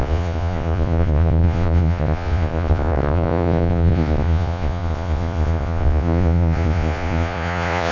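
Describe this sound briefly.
A car driving slowly, its low road and engine rumble heard from inside, with wind gusting over the phone's microphone.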